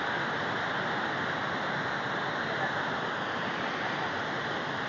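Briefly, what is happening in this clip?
Heavy downpour.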